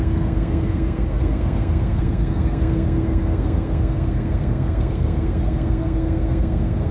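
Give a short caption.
Hayabusa-class missile boat running at speed, heard across the water: its gas-turbine propulsion makes a steady low rumble with a constant hum that does not change.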